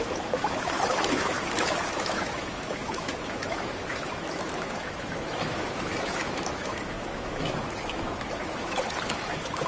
Soundscapes > Nature
Gentle lapping of water in rocky beach
Gentle lapping of water on a rocky beach in Ikaria, Greece, on a summer day.
shore, waves, beach, seaside, ocean, sea, rocky, water